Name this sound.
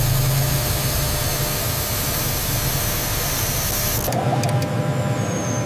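machine hum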